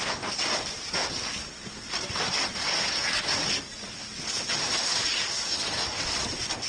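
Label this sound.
fire hose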